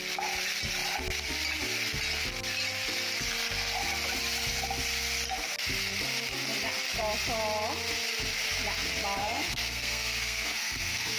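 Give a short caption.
Pork trotter pieces sizzling steadily in an aluminium pot while being stirred with a metal spoon.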